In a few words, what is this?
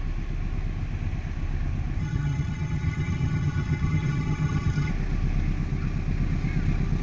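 locomotive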